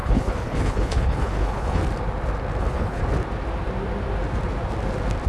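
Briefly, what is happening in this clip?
Steady low rumbling background noise with a faint constant hum, and a few faint small clicks.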